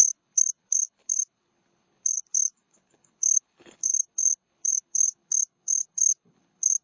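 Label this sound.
cricket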